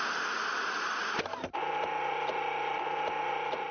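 Loud, steady static hiss like a radio signal. About two seconds in it changes to a hiss carrying a steady humming tone, and it cuts off suddenly at the end.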